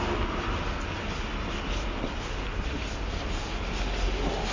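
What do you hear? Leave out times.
Steady low rumble of passing vehicles.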